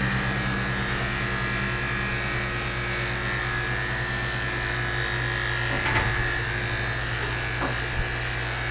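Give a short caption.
Corded electric dog-grooming clipper running with a steady buzz as its blade cuts through the dog's matted coat. A few light clicks come through it.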